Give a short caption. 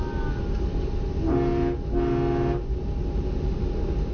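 Two short toots of a train horn.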